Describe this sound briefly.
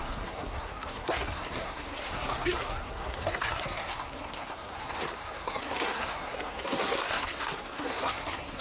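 River water lapping and splashing in small ripples.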